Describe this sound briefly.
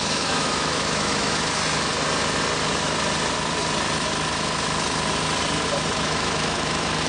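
An engine running steadily in a continuous drone, with people talking in the background.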